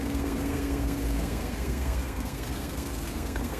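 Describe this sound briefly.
Street ambience with a steady motor hum and low rumble, typical of an idling engine.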